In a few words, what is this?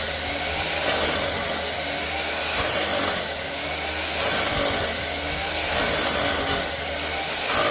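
miter saw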